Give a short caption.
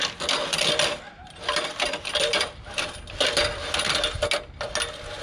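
Fibreglass extension ladder being raised on its rope and pulley: fast runs of metallic clacks and rattles as the aluminium rungs and rung locks slide past each other.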